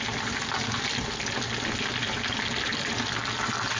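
Breaded chicken thighs frying in hot oil in a pan: a steady, dense sizzle with fine crackling.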